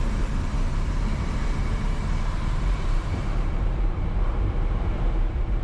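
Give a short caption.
1952 Chevrolet one-ton truck with a carbureted 350 V8, under way: steady engine and road noise heard from inside the cab.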